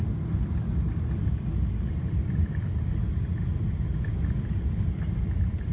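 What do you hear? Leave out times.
Steady low rumble of a Boeing 777 heard from inside the cabin as the aircraft moves on the ground.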